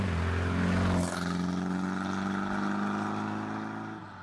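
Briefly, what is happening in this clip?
Vehicle engine sound for a scale RC Land Rover pulling away through the gears: the revs climb and drop back at each of about four gear changes.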